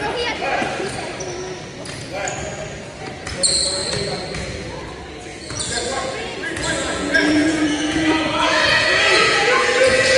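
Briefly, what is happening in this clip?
Spectators and players shouting and talking, indistinct, over a basketball bouncing on a hardwood gym floor, all echoing in a large hall.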